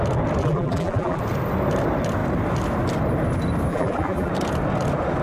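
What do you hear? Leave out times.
Steady, loud rumble of an Airbus A380-861's four Engine Alliance GP7200 turbofans at taxi power as the airliner rolls past.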